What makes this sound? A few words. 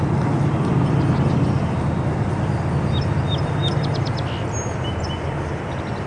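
locomotive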